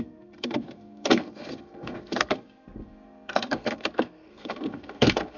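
Hard plastic clicking, snapping and rattling as wiring clips and connectors are pried up off a car's center console floor with a small screwdriver, in irregular bursts with the loudest snap near the end.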